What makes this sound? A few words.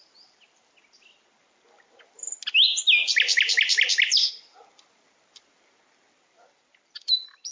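bulbul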